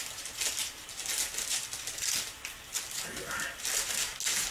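Trading-card pack wrappers rustling and crinkling as they are picked through by hand, with a couple of sharper ticks, one near the middle and one near the end.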